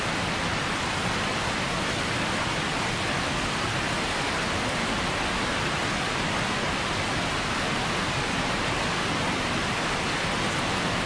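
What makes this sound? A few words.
flood water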